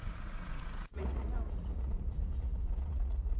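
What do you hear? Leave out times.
Jeep Wrangler Rubicon creeping down a rocky trail, tyres crunching and clicking over loose stones with the engine running.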